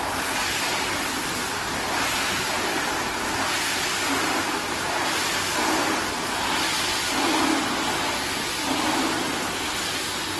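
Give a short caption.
Rotary carpet-scrubbing machine running, its brush working shampoo foam into a wet rug.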